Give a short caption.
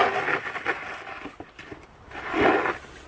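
Snow shoveling on a packed-snow driveway.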